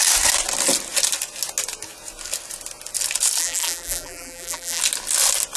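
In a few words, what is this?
plastic wrap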